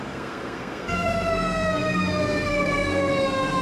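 Steady rush of an electric fan, then a fire truck's siren sounding abruptly about a second in: one wailing tone that falls slowly in pitch for nearly three seconds, then sweeps sharply up near the end.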